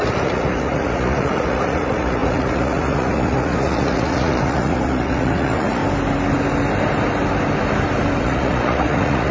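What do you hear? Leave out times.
Çukurova JMac 888 backhoe loader's diesel engine running steadily under load as the backhoe arm digs, its hum rising and falling slightly.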